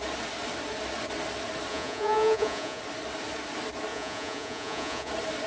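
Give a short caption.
Drum carder turning, its wire-toothed drums brushing through fibre with a steady scratchy whir.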